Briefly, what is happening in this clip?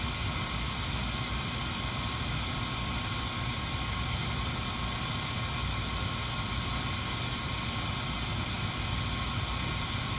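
Finetech Fineplacer Core BGA rework station's air system running: a steady hiss with a high whine.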